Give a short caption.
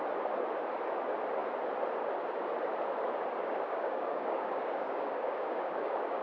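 A fast, swollen river rushing over rocks.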